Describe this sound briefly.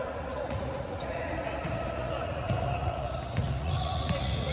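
Basketball being dribbled and bouncing on a hardwood court, a run of low thumps throughout, with players' voices carrying in a large hall.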